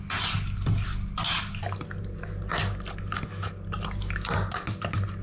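Metal spoon turning raw boneless chicken thighs in a seasoning marinade in a stainless steel pot: irregular wet squelches of the meat, with a few sharp clinks of the spoon against the pot.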